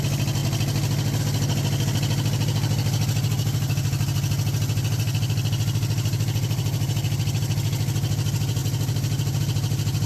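Two-cylinder Kubota diesel engine of a generator set running at a steady speed with an even, fast beat, driving its alternator. The alternator is producing voltage but no load is drawn.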